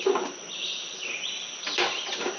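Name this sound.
camp stove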